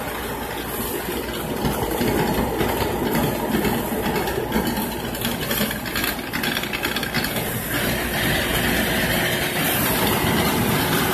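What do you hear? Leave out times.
Model electric train running on sectional track: the locomotive's small motor hums and the wheels roll over the rails as the cars pass close by, a steady sound.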